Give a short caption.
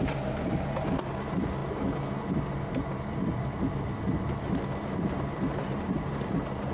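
Heavy thunderstorm rain and wind pelting a car, heard from inside the cabin: many small sharp hits over a steady low rumble. The storm is the one producing a rain-wrapped tornado.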